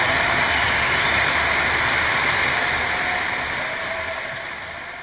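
A steady, even hiss like falling rain that fades away over the last three seconds.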